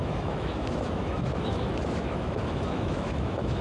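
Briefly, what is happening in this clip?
Footsteps on stone paving tiles, a light irregular clicking of steps over a steady hum of city street noise.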